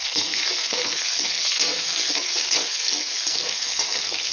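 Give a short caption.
Shallots sizzling in hot ghee and sesame oil with a mustard, cumin, red chilli and curry leaf tempering in a kadai, stirred so that the spatula knocks against the pan a few times.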